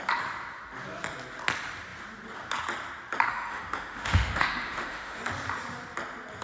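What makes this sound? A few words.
table tennis ball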